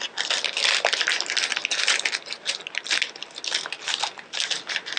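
Plastic snack bag of Japanese-style peanuts crinkling and crackling as it is opened and handled, a dense run of irregular crackles.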